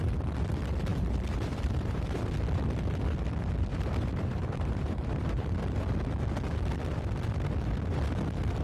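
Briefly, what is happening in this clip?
Wind rushing and buffeting over the microphone of a fast-moving open vehicle, mixed with road and traffic noise; loud and steady.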